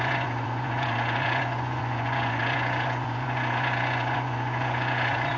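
Krypton plasma tube apparatus running: a steady low electrical hum with a hiss that swells and fades about once a second.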